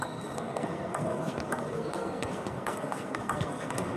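Table tennis rally: the ball clicks sharply off the bats and the table, a dozen or so quick, uneven clicks, over the murmur of a large sports hall.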